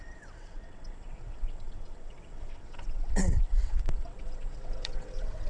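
Wind rumbling on a chest-mounted action camera. There is a loud brief swish with a falling pitch near the middle, then a sharp click about three-quarters through as the baitcasting reel is readied for a cast.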